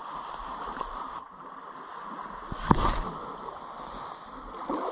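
Shoreline ambience: small waves lapping at the water's edge under a steady hiss of outdoor noise, with one sharp click a little before three seconds in.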